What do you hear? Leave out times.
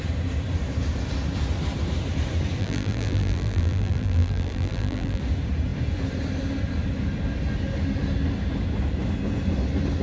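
Steady rumble of a freight train's cars rolling past at speed: covered hoppers and boxcars with steel wheels running on the rail, a continuous low rolling noise that holds level throughout.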